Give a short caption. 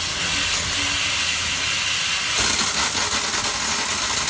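Compressed nitrogen blowing through stainless-steel CNG tubing, a loud steady hiss as the gas drives the hydro-test water out of the line.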